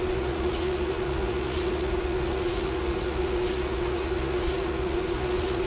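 A steady single-pitched hum, likely from cleanroom machinery, with a faint hiss repeating about once a second.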